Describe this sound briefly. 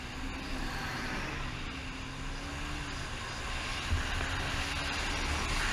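A vehicle travelling along a road, with heavy wind rumble on the microphone.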